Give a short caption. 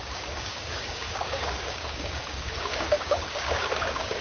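Shallow stream trickling faintly, with soft splashes of feet wading through the water.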